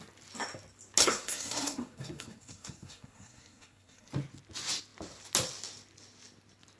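A Maine Coon cat's paws landing and scrabbling on a wooden floor as it leaps and pounces at a fishing-pole toy. There are several sharp knocks, the loudest about a second in and a few more around five seconds in, with lighter scratchy clicks between.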